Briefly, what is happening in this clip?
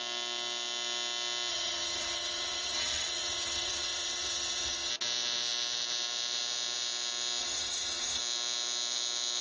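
AC TIG welding arc on aluminum from a YesWelder TIG 200P set to 120 Hz AC, a steady, harsh electric buzz.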